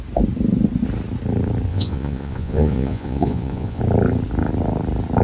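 Ragdoll kitten purring close up, a continuous low rumbling purr.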